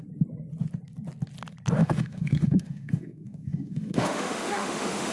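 Underwater sound: a muffled low rumble with bubbling and gurgling clicks, with a louder burst of bubbles partway through. About three and a half seconds in, the recorder breaks the surface and the steady hiss of a waterfall's rushing water cuts in suddenly.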